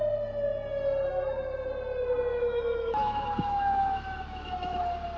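Outdoor warning siren wailing, its pitch sliding slowly and steadily down. About halfway through there is a sudden cut, and a siren starts higher and slides down again. The sirens are sounding for a tsunami warning after a magnitude 8.2 earthquake.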